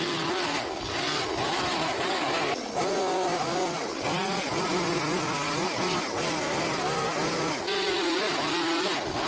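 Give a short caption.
Stihl two-stroke chainsaw running under the throttle as it carves into a wooden log, its pitch rising and falling with the cuts and easing off briefly a few times.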